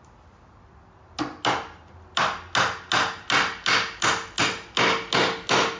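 Hammer driving nails through the top board of a wooden cabinet made of old decking wood. It starts with two quick taps, then about ten steady blows at roughly three a second, each with a short ring.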